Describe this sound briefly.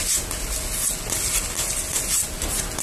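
Star Wars CCG trading cards being leafed through one at a time by hands in disposable plastic gloves.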